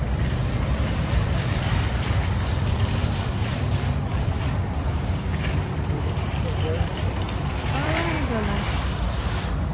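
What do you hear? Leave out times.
Outdoor parking-lot ambience.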